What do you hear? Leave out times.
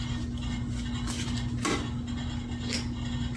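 Scattered light clicks and taps.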